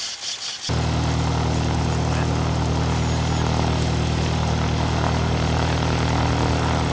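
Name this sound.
motor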